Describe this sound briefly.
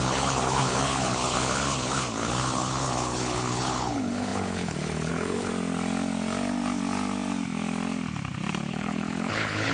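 Small off-road go-kart engine running hard, its revs wavering up and down with the throttle.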